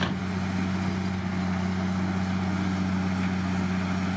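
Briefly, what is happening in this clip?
Komatsu D53P bulldozer's diesel engine running steadily.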